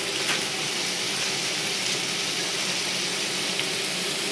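Sliced onions sizzling steadily as they fry in butter and oil in a large aluminium cooking pot.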